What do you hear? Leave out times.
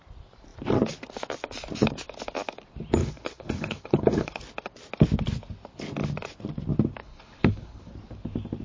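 A hand brush scrubbing the wet cast-iron head pieces of an old split-head mallet on a wooden bench, in quick rough strokes.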